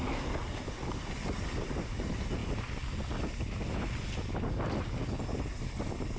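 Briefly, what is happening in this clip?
Mountain bike riding fast down a dirt trail: heavy wind noise on the microphone over a steady tyre rumble on the dirt, with frequent short knocks and rattles from the bike over bumps.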